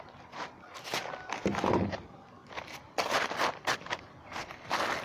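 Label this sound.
footsteps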